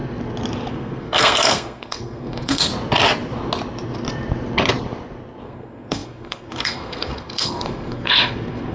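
LEGO plastic pieces clicking and clattering at irregular moments as they are handled and pressed together, with a louder cluster of clicks about one and a half seconds in and another near the end.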